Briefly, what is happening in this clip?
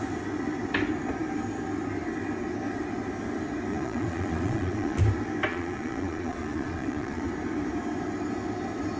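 Dental lab dust extractor running steadily at the trimming box while zirconia is ground with a handpiece, with a few sharp knocks as the milled arch and tools are handled.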